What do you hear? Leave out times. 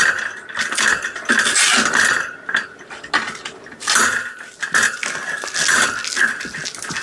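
Plastic tiered ball-track cat toy clattering as kittens bat the balls around its tracks: an irregular run of clicks and rattles.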